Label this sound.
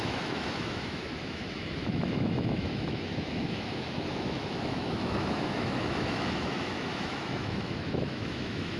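ocean waves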